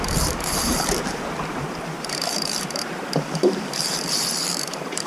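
Spinning reel ratcheting in three short bursts while a hooked mullet is played on a bent rod, with a couple of soft knocks about three seconds in.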